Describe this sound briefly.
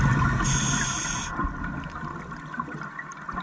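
Scuba diver breathing through a regulator underwater.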